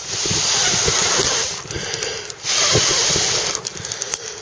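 A person blowing hard on the glowing embers of a wet-wood fire to revive it: two long breaths, each a rush of hiss on the microphone. A single sharp click sounds near the end.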